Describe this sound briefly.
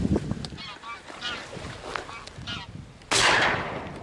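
Honking calls of waterfowl flying over.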